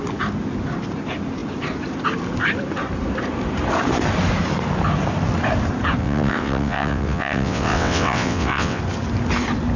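Small dog breathing in short, quick puffs through its nose and mouth while following a scent track on a line. The puffs grow louder and come closer together about three and a half seconds in.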